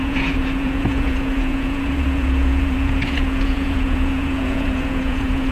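Steady low electrical hum with faint hiss, the background noise of the voice recording, with a couple of faint ticks.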